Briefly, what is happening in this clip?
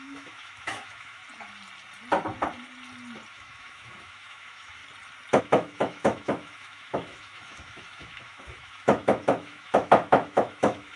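Spare ribs and tomatoes frying in a pan on a gas hob, a steady faint sizzle.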